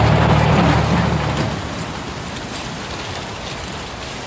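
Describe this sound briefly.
Combine harvester running: a steady low engine hum under a dense rattling hiss.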